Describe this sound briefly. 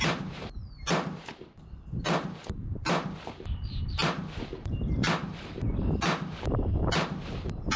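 224 Valkyrie bolt-action rifle firing a ten-shot ladder test of 77-grain Sierra MatchKing loads.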